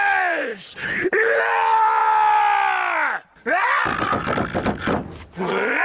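A man's long, drawn-out Hulk-style groaning yells, two of them, each rising and then falling in pitch. Then about a second and a half of rattling knocks, and another yell begins near the end.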